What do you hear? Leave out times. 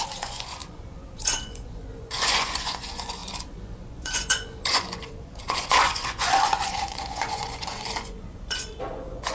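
Crushed ice being scooped with a metal bar spoon out of a stainless steel tin and dropped into a tall glass: irregular scrapes of spoon and ice against the metal, with clinks of ice landing in the glass.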